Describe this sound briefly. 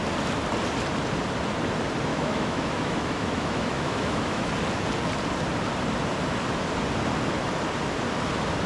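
A large river rushing steadily, an even wash of water noise without a break.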